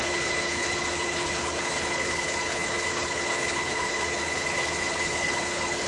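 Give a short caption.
Steady drone of an aircraft's engines heard from on board: a constant rushing noise with several steady whining tones.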